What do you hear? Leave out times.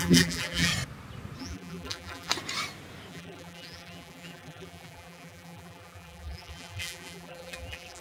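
A large knife working Spanish mackerel on a wooden stump chopping block: repeated bursts of rasping scrapes, with a few sharp knocks of the blade striking the wood.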